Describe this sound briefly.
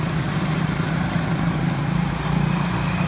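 Several Honda-engined quarter midget race cars running together on the track, their small single-cylinder engines making a steady, unbroken drone.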